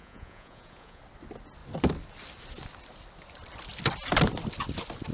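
Water sloshing around a fishing kayak, broken by several sudden splashes and knocks. One comes about halfway through, a loud cluster follows about three-quarters of the way in, and one more near the end.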